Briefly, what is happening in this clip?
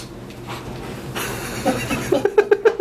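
A person's stifled laughter.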